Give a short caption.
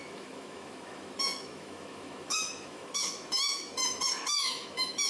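A dog chewing a squeaky toy, squeezing out dozens of short, high squeaks, often in quick runs of several with brief pauses between.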